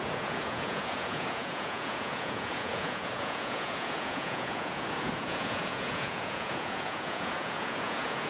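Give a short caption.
Small sea waves breaking and washing up a sandy beach: a steady rush of surf with slight swells.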